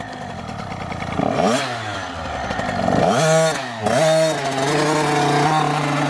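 Small youth dirt bike engine revving up and down a few times, then held at a steady pitch as the bike pulls away.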